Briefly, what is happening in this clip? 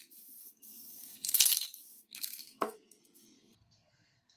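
Aerosol spray paint can hissing: two short bursts early on.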